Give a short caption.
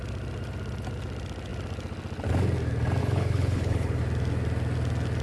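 Engine of a small farm utility vehicle running while it drives over rough pasture.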